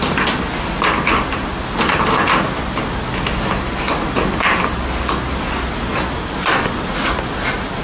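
Black plastic threaded collar being turned by hand onto a glass condenser's joint: faint, irregular light clicks and scrapes of plastic on glass, with two sharper clicks about four and a half and six and a half seconds in.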